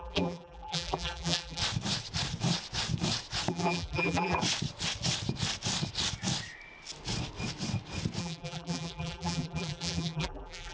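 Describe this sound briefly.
Dried red chillies crushed on a flat stone grinding slab with a heavy cylindrical stone roller.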